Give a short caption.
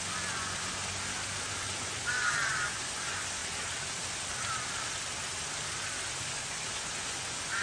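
Small waterfall rushing steadily.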